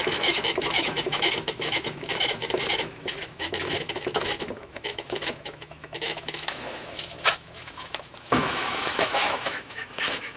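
Scratching and rubbing of a hand turning the handwheel of a main water shut-off gate valve, with scattered light clicks; a short louder rustle near the end.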